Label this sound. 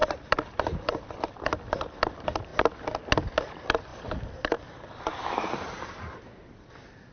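hockey stick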